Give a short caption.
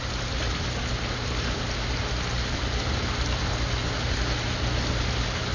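Water running out of a bead filter's loosened PVC drain fitting and splashing onto gravel.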